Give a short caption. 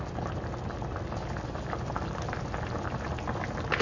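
Broth with pork simmering in a nonstick frying pan.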